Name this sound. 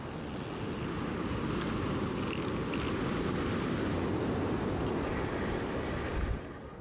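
surf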